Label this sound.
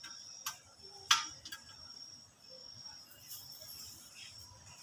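clicks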